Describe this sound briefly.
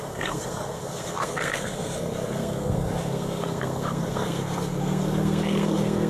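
A motor vehicle's engine approaching and passing along the road.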